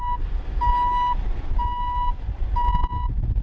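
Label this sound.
backup alarm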